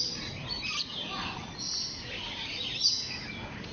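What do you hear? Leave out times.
Rainbow lorikeets calling: many short, high-pitched chirps and squawks overlapping and repeating throughout.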